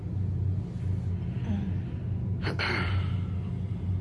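A woman in pain after surgery draws one sharp, gasping breath about two and a half seconds in, after a fainter breath about a second earlier. A steady low hum runs underneath.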